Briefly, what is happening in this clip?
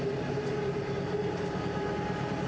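Freight train wagons rolling past at close range.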